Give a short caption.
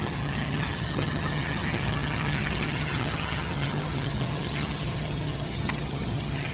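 Steady rush of a shallow rocky stream spilling over low weirs.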